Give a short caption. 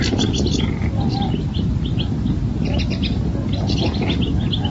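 Birds chirping.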